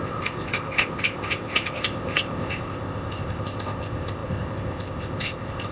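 A quick run of small, light clicks, about four a second for two seconds, then a single click near the end: fingers working the plastic and metal baseplate and wheel axle of a 1:64 diecast model car.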